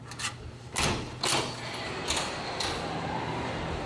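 Hotel-room door's lever handle and latch being worked as the door is opened: small clicks, then two sharp clacks about a second in, half a second apart, and two lighter clicks after, followed by steady background noise.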